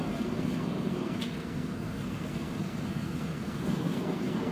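Steady low roar of a commercial gas wok burner firing under a wok of fried rice being tossed, with one brief clink of the metal ladle on the wok about one and a half seconds in.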